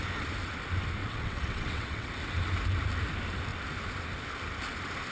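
Steady rush of big, high-water whitewater heard from a kayak in the rapid, with irregular low rumbling buffets on the microphone.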